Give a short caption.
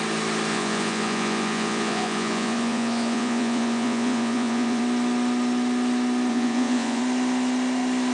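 Johnson outboard motor running at planing speed while towing a tube, a steady drone over the rush of water and wind.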